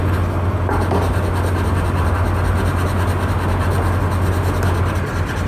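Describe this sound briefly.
Colored pencil shading on paper, a faint steady scratching.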